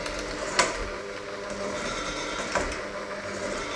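Electric hand mixer running steadily, its beaters churning a crumbly dough in a stainless steel bowl, with two sharp clinks of metal on the bowl, about a second in and near three seconds.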